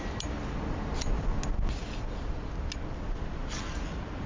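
A metal telescopic tarp pole being pulled out, its sections sliding with a few sharp clicks and scrapes, over a steady low rumble.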